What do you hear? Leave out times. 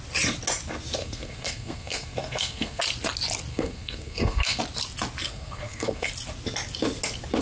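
Close-up chewing and biting of a fast-food breakfast of bacon, sausage, hash brown and pancakes, with many sharp, crunchy clicks at an irregular pace.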